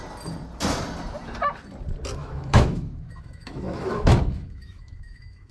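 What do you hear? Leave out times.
Footsteps crunching through dry scrub, with about four louder sharp cracks and thuds among a softer rustle.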